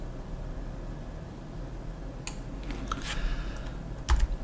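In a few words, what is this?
computer keyboard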